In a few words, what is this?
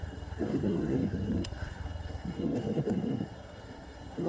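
vehicle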